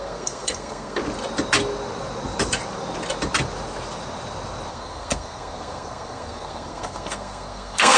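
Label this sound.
boat engine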